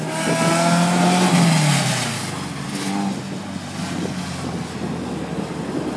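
A car engine revving hard as the car accelerates away, rising in pitch for about a second and a half and then dropping off. Quieter engines of following cars run on after it.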